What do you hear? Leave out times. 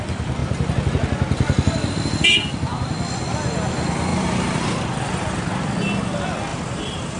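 Street procession noise.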